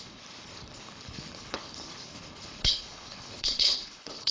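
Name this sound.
baby toy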